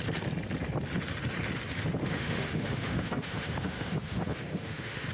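Heavy wind rumble on the microphone of a camera riding on a hardtail mountain bike going fast, with scattered clicks and rattles from the bike running over rough ground.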